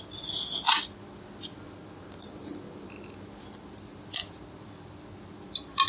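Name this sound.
hammer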